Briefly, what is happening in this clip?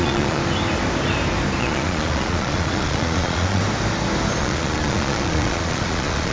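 Steady outdoor background noise with a low rumble of distant road traffic that swells and fades a few times.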